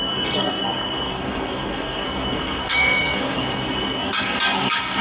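Sharp metallic clinks of a steel hand tool knocking against a long metal tube: one about two and a half seconds in, then three in quick succession and a few lighter taps near the end, over a faint steady high whine.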